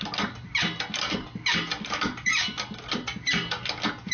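Hydraulic press forcing a tight bearing press ring onto an axle shaft: irregular sharp metallic clicks and squeaks, several a second, as the interference-fit ring is pushed on.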